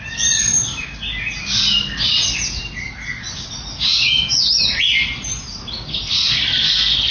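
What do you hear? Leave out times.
Domestic canary singing.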